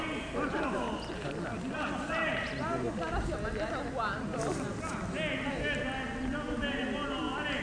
Linarolo, Italy - football match
local football match under light rain on a cold Sunday afternoon. nearly nobody is watching. Drops of rain from the tennis camp marquee
Province of Pavia, Italy